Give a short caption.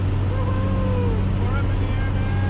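Steady, loud low drone of a skydiving jump plane's engine heard inside the cabin.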